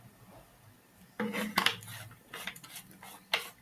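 A few scattered sharp clicks and clinks, about five in the last two and a half seconds, faint through a video-call line.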